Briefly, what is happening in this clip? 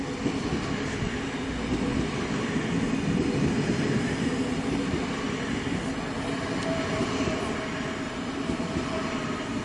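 A Stuttgart S-Bahn electric multiple unit running past along the platform at close range.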